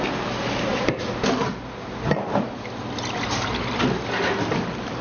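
Liquid poured into earthenware bowls, first from a plastic bowl and then from a metal kettle, trickling and splashing as the bowls fill, with small clinks.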